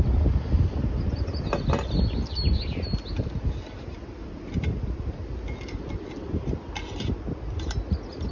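Wind buffeting the microphone, with a few light clicks and metallic clinks from a Jetboil camping stove's parts being handled, about one and a half seconds in, and again near the end.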